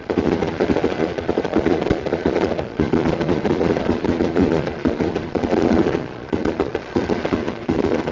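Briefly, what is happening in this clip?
Daytime aerial fireworks set off in a loud, unbroken barrage of rapid bangs and crackles, the explosions overlapping so densely that there is hardly a gap between them.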